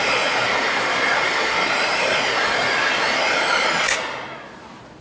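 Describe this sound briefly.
Heat gun blowing steadily onto folded leather.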